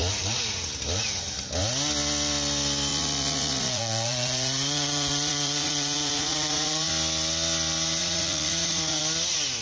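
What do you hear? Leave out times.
Gas chainsaw cutting through a fallen tree trunk, running at high speed in the cut. Its engine pitch drops and climbs again several times as the throttle eases off and opens back up.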